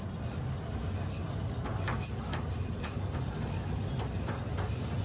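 Fishing boat's engine running with a steady low rumble, with light clicks and knocks about twice a second over it.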